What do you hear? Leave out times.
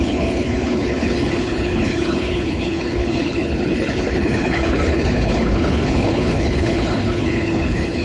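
Intermodal freight train rolling past: loud steady wheel-on-rail noise with wheel squeals sliding down in pitch.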